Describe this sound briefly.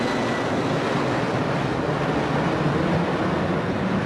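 Boeing 747-400's four Pratt & Whitney PW4056 turbofans at takeoff power as the jet climbs out low overhead.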